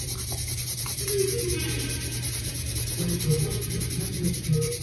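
Pink Crayola colored pencil shading on drawing paper: faint, quick, repeated strokes in one direction as an area is filled in with colour.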